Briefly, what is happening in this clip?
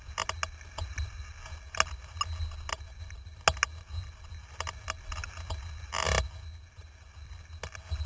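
A windsurfer under sail, heard from a camera mounted on the rig: a steady wind rumble on the microphone, with water slapping against the board and frequent sharp knocks and rattles from the rig.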